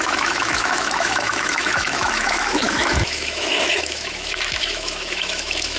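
Spring water trickling and splashing down off mossy rocks and over a cupped hand, a steady running-water sound.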